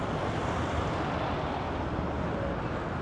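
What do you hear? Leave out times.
Steady city traffic noise: a continuous rumble and hiss of passing cars at a busy road junction.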